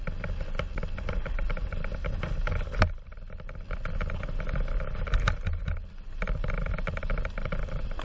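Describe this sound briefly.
Mountain bike ride on a rough dirt trail heard from the bike- or helmet-mounted camera: a continuous rumble and rattle of tyres and bike over the ground.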